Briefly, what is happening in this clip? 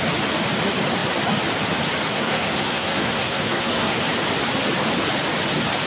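Water spilling over a low river weir (check dam), a steady rush of falling water with no breaks.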